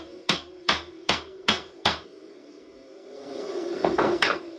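Hammer blows on wood, knocking a wooden upright down into a board: six quick, sharp strikes about two and a half a second, then two more close together about four seconds in.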